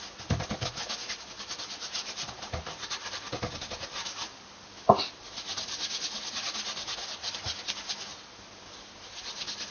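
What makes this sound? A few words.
paintbrush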